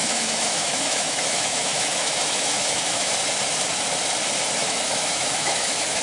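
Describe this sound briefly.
Small waterfall spilling from a stone wall into a river pool: a steady, loud rush of splashing water.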